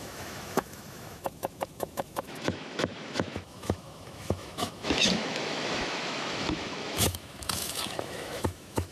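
Knife chopping food on a wooden cutting board: sharp chops, some in quick runs of about five a second, with a rougher noisy stretch in the middle.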